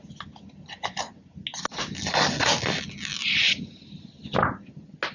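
Protective screen film being peeled off an iPhone 12 Pro Max, crackling and crinkling for about two seconds, with a few light handling clicks before it. A sharp knock near the end is the loudest sound.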